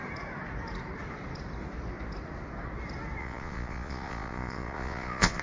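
Slingshot with flat rubber bands fired: a steady outdoor background, then a sharp snap of the band release about five seconds in, with a smaller click just after.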